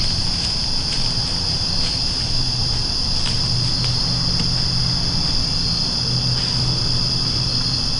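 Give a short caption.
Steady high-pitched chorus of crickets and other insects in the woods. Underneath runs a low rumble, broken by a few sharp clicks.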